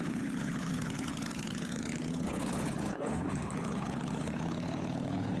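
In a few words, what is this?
car engine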